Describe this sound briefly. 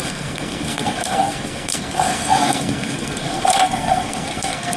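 Wood campfire crackling.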